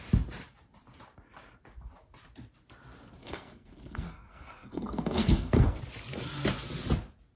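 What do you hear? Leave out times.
A few sharp thumps and knocks in a small room.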